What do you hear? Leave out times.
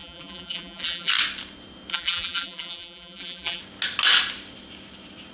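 Cardstock being handled: paper rustles and scrapes as double-sided tape is run onto a white piece from a tape runner.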